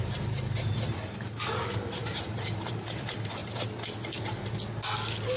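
Water sloshing in a steel bowl and a knife scraping the skin as a plucked, singed chicken carcass is washed, with two louder swishes of water, light clicking and a faint thin high tone in the first half.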